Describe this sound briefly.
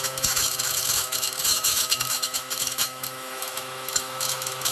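Pink cat-shaped mini desktop vacuum cleaner for diamond painting running with a steady motor hum, while the small plastic diamond-painting beads rattle and click as they are sucked up into it.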